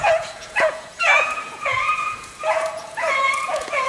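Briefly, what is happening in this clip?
Field-trial beagles (15-inch males) baying as they run a scent line through brush.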